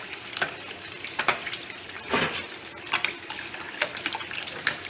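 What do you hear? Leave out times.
Spider conch shells being stirred by hand in a steel pot of water in a stainless sink, with irregular clacks of shell against shell and against the pot over running tap water.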